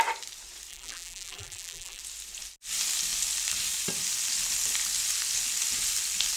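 Sliced onion rings sizzling in a frying pan as they are stirred with a wooden spatula. There are a couple of sharp knocks at the start as the wooden board is tapped against the pan. After a brief break about three seconds in, the sizzle is louder and steady.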